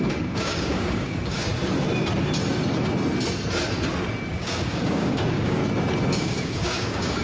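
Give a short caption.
Automatic hinge joint field fence machine running through its weaving cycle.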